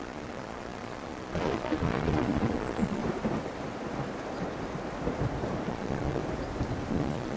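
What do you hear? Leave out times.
Steady rain over sea surf.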